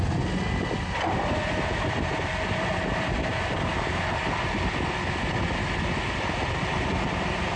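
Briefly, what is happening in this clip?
Wrecker tow truck running while its hydraulic boom is raised from the rear control levers.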